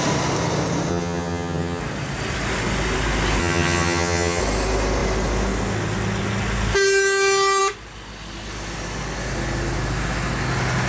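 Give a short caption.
Heavy diesel trucks driving past one after another, engines running and tyres on the road.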